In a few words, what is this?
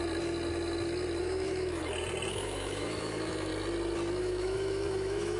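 RC sound module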